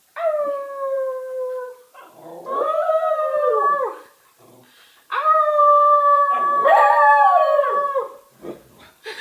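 Dog howling: about four long drawn-out howls, each held and then sliding down in pitch at its end.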